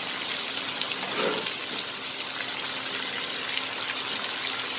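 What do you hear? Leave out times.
Masala-coated whole fish shallow-frying in coconut oil in a pan, a steady sizzle with light crackling.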